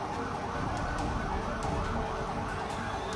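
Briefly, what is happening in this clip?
Emergency vehicle siren sounding a fast, repeating warble.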